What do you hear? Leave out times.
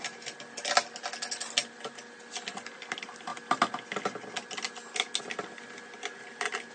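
Screwdriver backing out the cover screws of a Schneider Compact NSX 630 moulded-case circuit breaker.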